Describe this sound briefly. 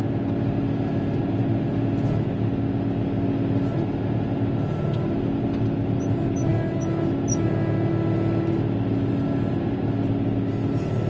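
Caterpillar motor grader's diesel engine running at a steady pace while grading, heard from inside the cab as an even, unchanging drone.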